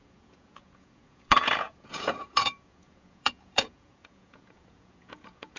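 A spoon clinking and scraping in a bowl of oatmeal: a few sharp clinks and short scrapes in the first half, then a quick run of small light taps near the end.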